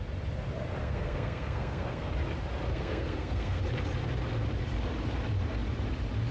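Wind buffeting the microphone, a steady low rumble over open-air ambience.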